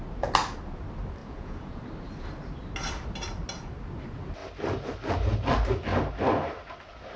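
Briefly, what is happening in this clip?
A silicone spatula taps and scrapes against a stainless steel saucepan of thick strawberry sauce, with occasional sharp knocks.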